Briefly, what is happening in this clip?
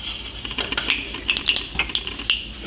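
Mustard seeds spluttering in hot oil in a frying pan: sharp, irregular pops over a sizzle.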